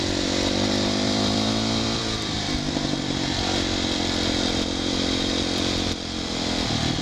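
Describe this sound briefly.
Yamaha YZ450F single-cylinder four-stroke dirt bike engine running under way, its pitch climbing and dropping several times as the rider works the throttle and gears. A steady rush of wind runs underneath.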